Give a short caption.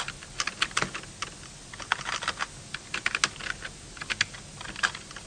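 Computer keyboard typing: irregular keystrokes in short runs with brief pauses between them.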